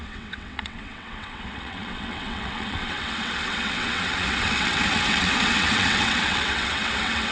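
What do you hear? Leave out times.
Air rushing over the canopy of an MDM-1 Fox aerobatic glider in flight, swelling as it gathers speed through the figures and fading as it slows.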